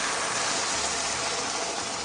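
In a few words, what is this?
water pouring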